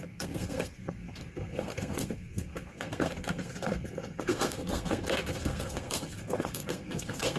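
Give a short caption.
Cardboard box and plastic packaging being opened by hand: irregular taps, clicks, scrapes and rustles.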